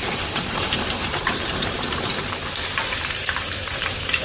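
Shrimp egg foo young patty frying in hot oil in a pan: a soft, steady sizzle dotted with many small crackles and pops.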